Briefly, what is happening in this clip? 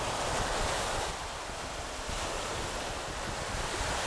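Small waves breaking and washing up a sandy shore.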